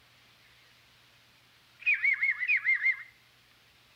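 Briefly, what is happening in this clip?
A bird singing in phrases of rapid, looping whistled notes.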